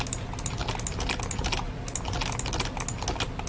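Computer keyboard typing: faint, quick, irregular keystrokes as a price is typed into one form field after another.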